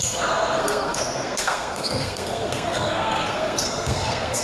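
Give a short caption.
Basketball bouncing on a hardwood gym court amid steady crowd voices echoing in a large hall.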